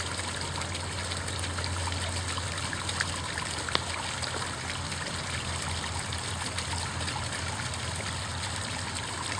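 Water trickling steadily down the faces of an artificial basalt column fountain into its pebble-covered basin. There is a single short click about four seconds in.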